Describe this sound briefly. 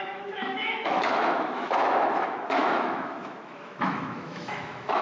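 Padel rally.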